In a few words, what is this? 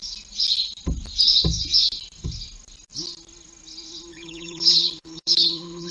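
owl chicks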